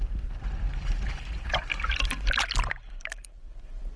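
Water splashing and sloshing around a trout held in a landing net in choppy lake water, loudest in a flurry of splashes about two seconds in. Then the sound turns dull and muffled as the net-mounted camera's microphone goes under the water.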